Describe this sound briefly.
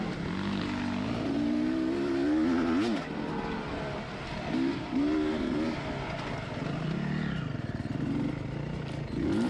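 Dirt bike engine, heard close from the bike itself, revving up and down again and again as the throttle is opened and closed through the trail's turns.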